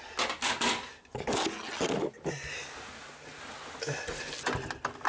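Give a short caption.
Irregular clicks, knocks and rubbing of hands and a screwdriver working inside a desktop computer case, as the CPU cooler's four screws are loosened and the fan-and-heatsink assembly is lifted out.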